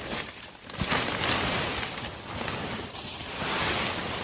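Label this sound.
palm fronds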